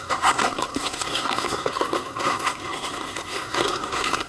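Small cardboard box being opened by hand: its flaps scraping and snapping in an irregular run of light clicks and taps, with some rustling of the packaging inside.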